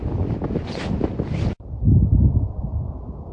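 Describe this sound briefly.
Wind buffeting the microphone.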